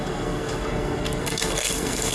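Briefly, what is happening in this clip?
Flaky, syrup-glazed puff pastry (a butterfly pie) being torn apart and bitten.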